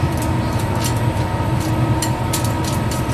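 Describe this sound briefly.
Water boiling in a wok makes a steady low rumble, with a steady hum from the induction cooktop. Over it, clam shells and chopsticks clink against a ceramic bowl as the cooked clams are tipped in and arranged.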